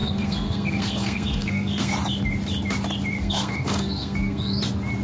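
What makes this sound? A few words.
bird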